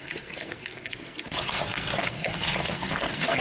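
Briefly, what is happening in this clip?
Pigs eating, a fast run of chomping clicks and smacks.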